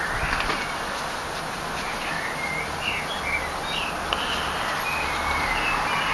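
Steady outdoor background hiss with faint, scattered bird chirps.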